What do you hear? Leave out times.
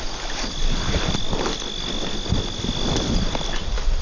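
Gusty wind rumbling on the microphone, with rustling from cedar branches and a leafy camouflage suit, over a steady high trill of insects.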